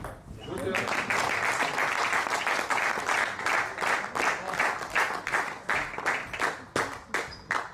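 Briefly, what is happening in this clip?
Table tennis ball clicking off bats and the table in a rally, in a stretch of sparse separate clicks with one heavier knock, set between two loud stretches of dense hall noise that PANN hears as voices.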